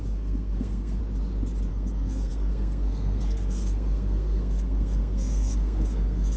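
Marker pen writing on a whiteboard: a series of short, separate strokes, over a steady low hum.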